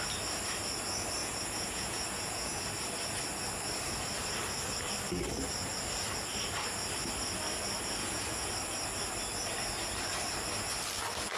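Loud rustling of plastic grocery packaging near the end as a packet of rice is picked out. Before it there is a steady faint high-pitched ringing and hiss in the background, with one soft knock about halfway through.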